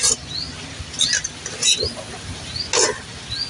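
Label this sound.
spatula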